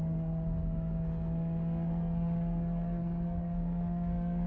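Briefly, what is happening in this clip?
Yamaha Tracer 900 GT's three-cylinder engine through an Akrapovic titanium full exhaust with the dB killer removed, heard onboard while riding.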